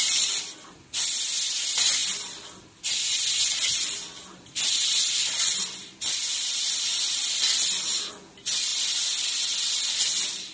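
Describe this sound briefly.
Fiber laser tube cutting machine cutting galvanized square pipe.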